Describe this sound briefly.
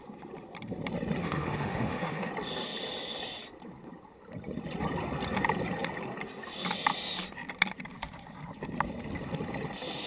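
A scuba diver's regulator breathing underwater.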